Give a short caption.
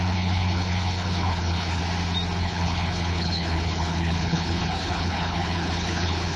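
Heavy bulldozer diesel engine running steadily with a deep drone.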